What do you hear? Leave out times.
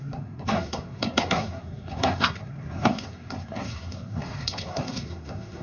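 Hands rubbing turmeric and salt into small tangra fish in a stainless steel bowl.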